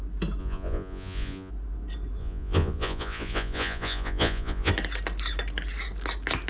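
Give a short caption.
Metal spoon stirring whipped topping in a glass bowl, clinking and scraping against the glass in quick, uneven strokes.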